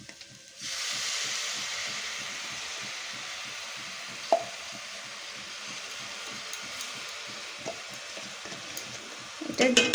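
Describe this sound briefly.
Liquid date-palm jaggery hitting hot grated coconut in a steel wok.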